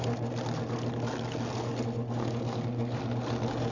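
Electric drum chicken plucker running with a steady motor hum, its spinning rubber fingers scraping and slapping against a scalded chicken held to the drum as they strip off the feathers.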